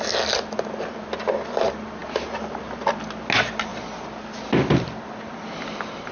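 Scattered clicks and knocks of plastic parts being handled as the display module is taken off a Creality Ender 2 Pro 3D printer and unplugged, with a louder knock near the middle and a quick double knock about four and a half seconds in.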